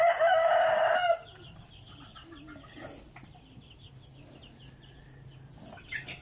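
Rooster crowing: one loud crow of about a second and a half at the start, and another beginning near the end, with faint bird chirps in between.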